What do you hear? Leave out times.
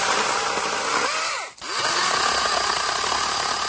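Cordless 20-volt electric chainsaw with a 12-inch bar cutting wood.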